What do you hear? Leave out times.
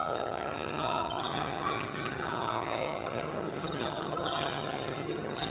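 Basketball dribbled on a hardwood gym floor, the bounces echoing in a large hall over a steady background of crowd voices.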